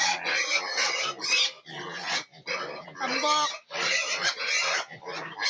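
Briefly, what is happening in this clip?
Pigs grunting in short, rapid, repeated bursts.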